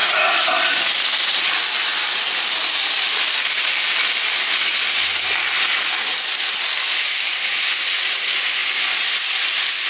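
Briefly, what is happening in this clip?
New York strip steaks sizzling as they sear in a 12-inch Mainstays cast iron skillet over medium-high heat.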